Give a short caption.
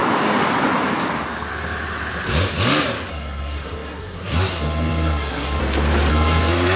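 Sports-car engines revving hard one after another as the cars drive off.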